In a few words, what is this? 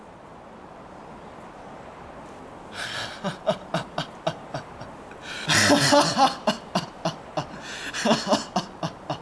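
laughter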